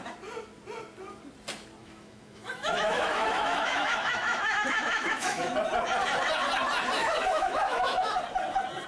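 An audience laughing loudly, starting about two and a half seconds in and carrying on.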